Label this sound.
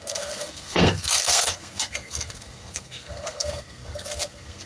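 cling film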